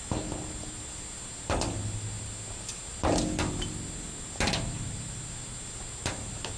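A string of about ten sharp knocks or taps, some in quick pairs, spaced roughly a second or more apart, with a faint steady high whine underneath.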